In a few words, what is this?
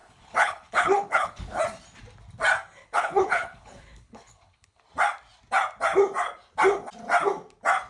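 dog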